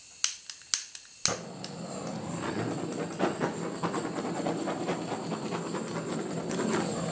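Small handheld butane torch: two ignition clicks, then the flame catches and hisses steadily for about six seconds before shutting off just before the end. It is being swept over wet acrylic paint to pop air bubbles.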